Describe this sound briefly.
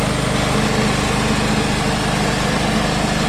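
John Deere 425 garden tractor's overhead-valve V-twin engine idling steadily.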